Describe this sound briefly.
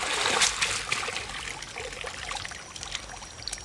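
Shallow river water splashing and trickling in irregular surges as people wade and scoop freshwater shellfish from the riverbed by hand.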